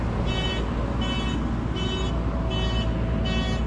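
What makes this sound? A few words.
beeper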